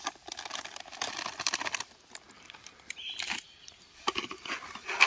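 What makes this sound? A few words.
plastic bag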